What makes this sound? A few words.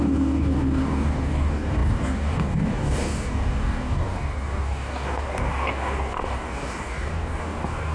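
vehicle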